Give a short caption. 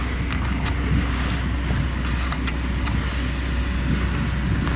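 Grimme Varitron 470 Terra Trac self-propelled potato harvester running steadily while lifting potatoes: an even low engine drone with a steady hum, and scattered short clicks and rattles.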